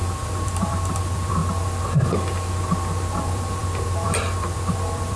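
A few sharp computer mouse clicks, about two seconds in and again past four seconds, over a steady low electrical hum.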